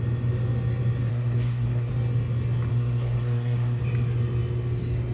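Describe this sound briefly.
Steady low machine hum.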